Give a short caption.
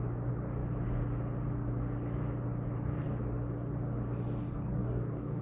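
Steady low hum over a background hiss.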